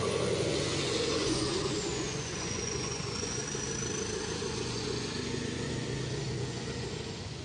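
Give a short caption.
Motor vehicle engine running steadily amid street traffic noise.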